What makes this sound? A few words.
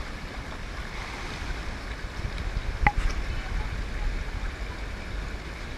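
river water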